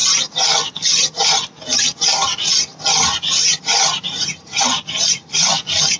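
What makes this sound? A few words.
whetstone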